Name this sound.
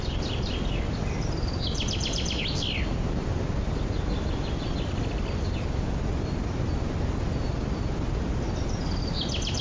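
songbird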